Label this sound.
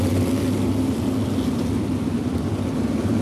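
race car engine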